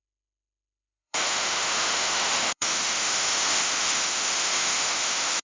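Steady rush of fountain jets splashing down into the basin. It starts abruptly, cuts out for an instant in the middle, and stops abruptly.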